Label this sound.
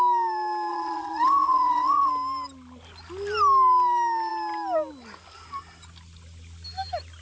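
dog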